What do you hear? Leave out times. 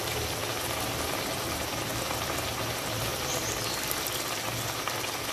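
Two moong dal kachoris deep-frying in hot oil: a steady, even bubbling sizzle.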